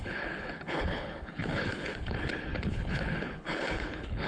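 A hiker breathing hard close to the microphone, with irregular clicks and scuffs of footsteps and gear and a thump about a second in.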